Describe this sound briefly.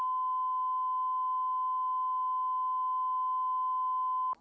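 Steady, high-pitched sine-wave reference tone (line-up tone) that goes with colour bars at the head of a videotape, holding one pitch and level.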